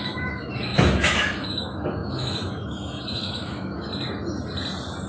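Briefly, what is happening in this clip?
Birds chirping faintly in the background.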